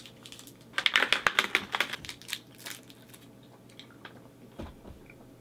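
The wrapper of a small advent-calendar chocolate crinkling as it is unwrapped by hand: a dense run of crinkles for about a second, then a few scattered ones.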